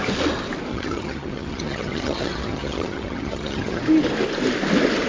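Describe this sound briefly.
Sea water sloshing and lapping among concrete tetrapods as a steady wash.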